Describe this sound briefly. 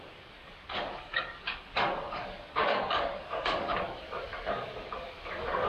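Tin snips cutting 26-gauge galvanized steel sheet: an irregular run of sharp snipping clicks as the jaws close stroke after stroke, a few much louder than the rest.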